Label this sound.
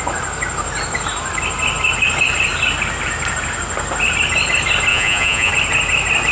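bird chicks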